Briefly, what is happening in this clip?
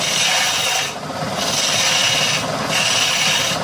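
Wood being turned on a homemade lathe driven by an old washing-machine motor: a hand chisel scraping a spinning wooden disc.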